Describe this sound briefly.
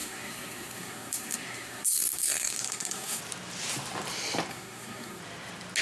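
Plastic deco mesh rustling and scraping in short bursts as hands work it on a wire wreath frame.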